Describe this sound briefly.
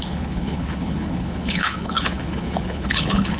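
Close-miked eating of cooked snails: chewing and wet mouth sounds, broken by many scattered sharp clicks.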